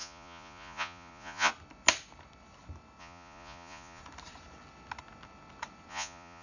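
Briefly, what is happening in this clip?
Plastic body of a Minolta Riva 100AF compact 35mm film camera being handled: irregular sharp clicks and knocks as its back door is opened and closed and a film cartridge is handled.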